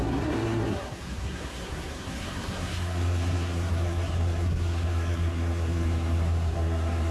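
Yamaha Enduro outboard motor running hard, driving a small open boat at speed, with the rush of wind and the churning wake. Its note shifts about a second in, then settles into a steady low drone.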